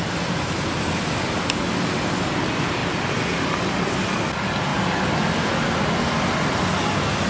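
Steady street traffic noise from motorbikes and cars passing on a busy road.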